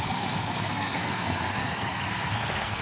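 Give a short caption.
Water rushing over a small concrete canal weir.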